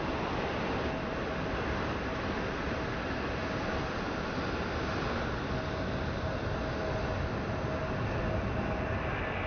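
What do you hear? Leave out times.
Airliner jet engines running steadily.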